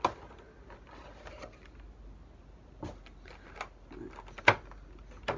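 Cardboard and plastic packaging being handled as a Funko Pop vinyl figure is taken out of its window box: scattered sharp clicks and knocks with soft rustling between them, the loudest knock about four and a half seconds in.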